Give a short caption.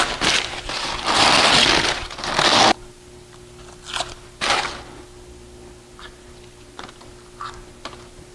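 Aluminium foil and masking paper being torn out of a wheel's spokes and crumpled, a dense crinkling and tearing in bursts.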